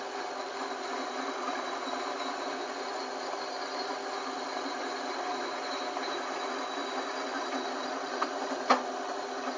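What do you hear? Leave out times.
Small bench lathe running steadily with its motor whine while a flat abrasive file is held against the spinning copper pipe, grinding its surface.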